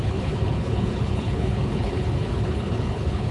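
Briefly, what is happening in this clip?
A steady low hum and rumble of running kitchen equipment, with faint steady tones above it and no change in level.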